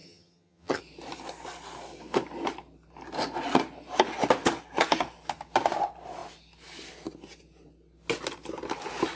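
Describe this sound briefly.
Cardboard toy box and clear plastic blister packaging being pulled open by hand.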